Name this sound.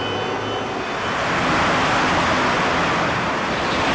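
road traffic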